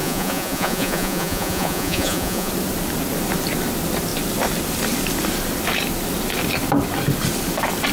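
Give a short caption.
Close-miked chewing of rice and hamburger steak, with many short sharp mouth clicks and smacks.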